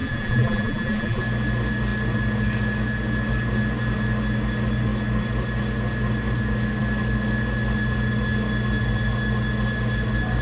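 Traxxas TRX-4 RC rock crawler's electric motor and gearing running with a steady whine under load as it climbs a steep quartz slab.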